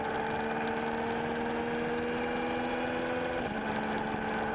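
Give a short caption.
Yamaha MT-09's three-cylinder engine through a custom full-system exhaust, heard on the move.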